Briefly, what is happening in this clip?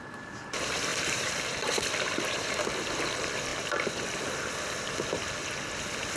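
Chicken frying in oil in a pot over a wood fire, with the fire crackling: a steady sizzling hiss dotted with sharp pops and crackles.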